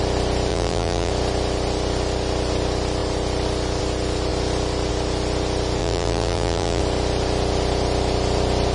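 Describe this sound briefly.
Engine-driven pressure washer running steadily while its lance blasts water against the steel hull of a narrowboat, a steady engine hum under the hiss of the spray.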